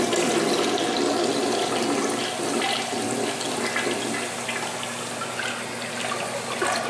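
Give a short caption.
American Standard tank toilet flushing: water rushes and swirls through the bowl.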